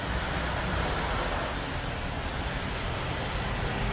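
Steady low rumble of background road traffic, with no distinct events.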